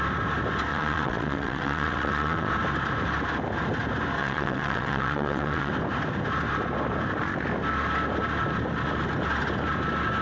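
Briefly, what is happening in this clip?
Engine of a moving open-sided passenger vehicle running at a steady cruising speed, heard from inside with road and wind noise rushing past. A steady drone throughout, with no shifts or sudden events.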